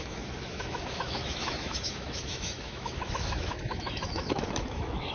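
A mixed flock of pigeons and chickens crowding in to feed, with pigeons' wings flapping as they fly in and short, scattered bird calls.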